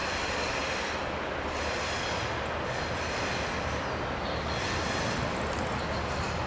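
Baldwin diesel switcher locomotive running with its train, a steady engine drone mixed with wheel and rail noise.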